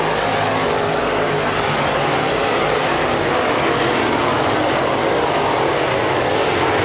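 Dirt crate late model race cars at racing speed, several V8 engines running at once and blending into one steady, loud drone.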